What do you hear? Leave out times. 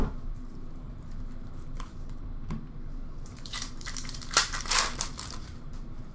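Hockey card pack wrapper being torn open and crinkled in short rustling bursts.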